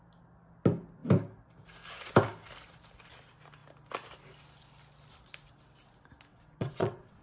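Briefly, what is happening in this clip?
Unboxed items handled on a tabletop.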